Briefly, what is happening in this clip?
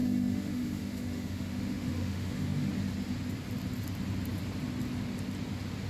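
A steady low rumbling hum, loudest in the bass, keeping on with small swells.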